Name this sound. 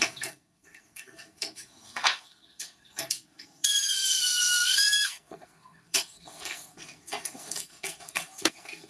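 rotary tool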